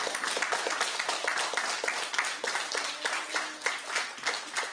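An audience applauding: many hands clapping at once, irregular and dense.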